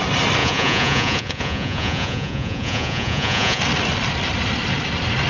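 Torrential rain beating on a car's windshield and roof, heard from inside the car as a loud, steady hiss, easing slightly for a moment about two seconds in.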